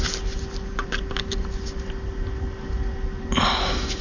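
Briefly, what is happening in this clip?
Hand tools clicking and scraping on metal as the injector control rack adjusting screws of a Detroit Diesel 2-71 are worked, with sharp clicks and a few short scraping rasps over a steady low hum.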